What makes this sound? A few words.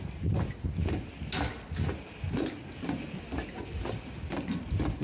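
footsteps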